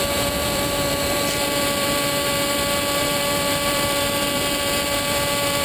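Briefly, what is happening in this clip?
Onboard sound of a Multiplex EasyStar II RC plane in flight: its electric pusher motor and propeller whine steadily over constant wind rush.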